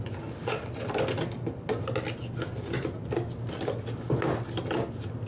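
Cardboard box and paper packaging being handled on a wooden desk: irregular taps, knocks and rustles, the sharpest knock about four and a half seconds in.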